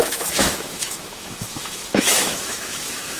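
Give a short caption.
Steel mason's trowel tapping and scraping on bricks and mortar.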